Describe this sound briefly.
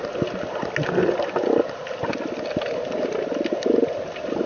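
Muffled underwater ambience recorded with the camera submerged: a steady low wash with scattered small clicks and crackles, and a few louder pops spread through.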